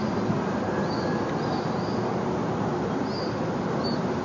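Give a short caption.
Small birds chirping in short repeated calls over a faint, steady hum of outdoor background noise.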